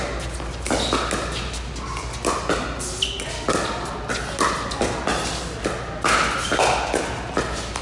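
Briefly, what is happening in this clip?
Pickleball paddles striking a hard plastic pickleball in a doubles rally.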